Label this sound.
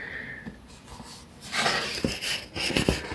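magazine pages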